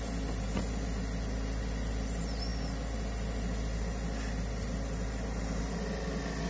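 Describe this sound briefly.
Mini excavator's diesel engine running steadily while it digs and swings its bucket. A few sharp knocks break in.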